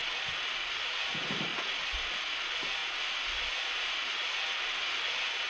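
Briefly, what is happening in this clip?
Dense, steady mechanical rattling that grows slowly louder, with a few faint low thumps.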